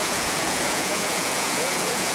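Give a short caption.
Water from a brimming irrigation tank rushing against and over its embankment, a loud steady hiss.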